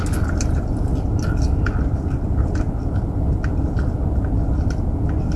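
Someone chewing French fries, with small irregular wet mouth clicks, over a steady low hum inside a car cabin.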